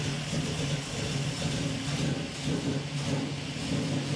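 A 1967 Camaro's engine running steadily, just fired up from the key for its first run on new wiring.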